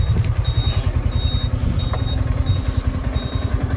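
Wind buffeting the microphone: an uneven, fluttering low rumble.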